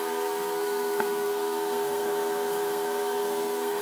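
A small vibration motor taped to a saucepan, humming steadily and evenly, heard faintly through the wall from the next room. Only one of its two motors is running; the other's wire has torn loose.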